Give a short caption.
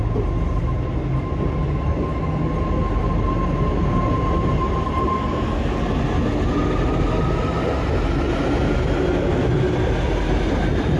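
Electric train running on the line.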